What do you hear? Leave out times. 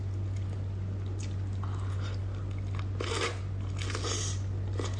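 Close-up eating sounds: chopsticks clicking and scraping against the dish as a braised bighead carp head is picked apart and eaten, with scattered mouth sounds. A steady low hum sits under it throughout.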